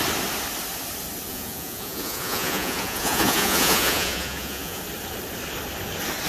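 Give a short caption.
Small ocean waves breaking and washing up a sandy beach.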